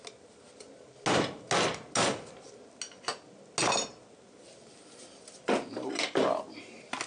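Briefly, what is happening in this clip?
Hammer blows on a big screwdriver used as a drift, driving the old bearing race out of a 1985 Chevy K10 front wheel hub from the back side. The metal-on-metal strikes come in quick bunches of three or four, with pauses between as the screwdriver is moved around the edge of the race.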